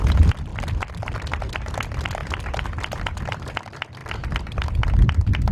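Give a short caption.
Small outdoor crowd applauding: a steady patter of scattered individual claps.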